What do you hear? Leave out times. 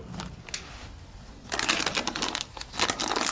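Baking paper crinkling as it is peeled off the side of a baked sponge cake.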